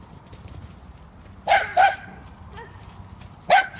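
Dog barking: short sharp barks, a pair about one and a half seconds in and two more near the end.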